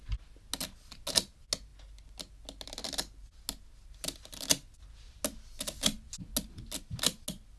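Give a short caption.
Small magnet balls clicking and snapping against each other in quick, irregular succession as strands of them are laid onto a hexagonal tube of balls.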